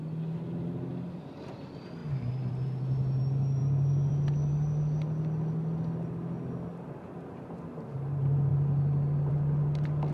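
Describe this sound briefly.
A car driving, heard from inside: engine drone and road rumble, the drone swelling in several stretches and rising slightly in pitch within them.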